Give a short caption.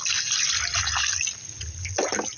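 Water poured from a metal basin over a wet dog, splashing and trickling off its coat onto the chair in a long run of uneven pours and drips.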